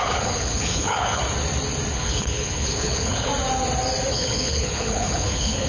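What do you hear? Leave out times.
Insects, likely crickets, chirring steadily as a constant high-pitched background.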